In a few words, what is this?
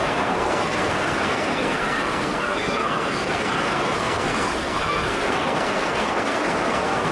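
ocean waves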